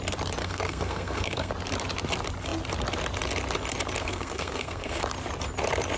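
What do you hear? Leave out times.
Brown paper bags crinkling and rustling as they are handled and opened, in a run of irregular crackles.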